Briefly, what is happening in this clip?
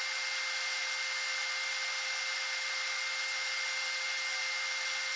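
Cordless Makita drill running at a steady speed, spinning a Yamaha Axis 90 clutch pulley against hand-held sandpaper to sand scratches off its belt face: a steady whine with a sanding hiss.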